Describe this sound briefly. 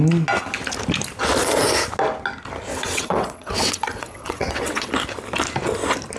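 Spoons and chopsticks clinking and tapping against bowls and plates during a meal, in many short irregular clicks.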